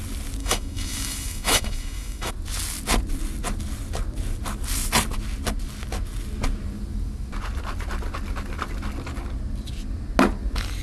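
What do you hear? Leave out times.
Fluffy cloud slime made with instant snow being stretched and squeezed by hand, giving soft crackling, tearing and squishing sounds.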